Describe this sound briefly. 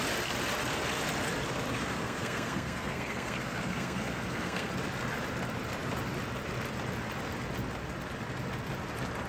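O-gauge toy steam locomotive hauling plastic bay window cabooses on three-rail tinplate track.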